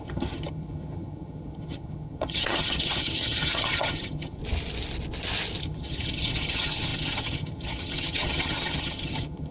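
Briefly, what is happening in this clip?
Plastic wrapping crinkling and rustling in fits and starts as the lunch box is handled.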